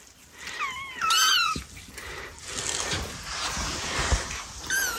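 Four-week-old Ragdoll kittens mewing faintly: short, high-pitched mews about a second in and again near the end, with soft rustling between.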